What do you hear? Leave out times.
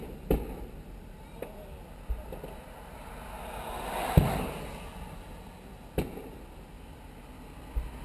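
Distant fireworks show: about ten sharp bangs from bursting shells at irregular intervals, some in quick pairs, over a low rumble.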